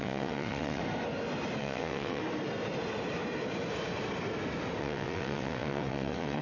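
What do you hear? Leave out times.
Loaded double-stack intermodal container cars of a freight train rolling past close by, loud and steady, with a faint high squeal from the wheels.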